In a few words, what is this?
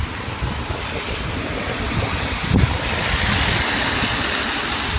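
wind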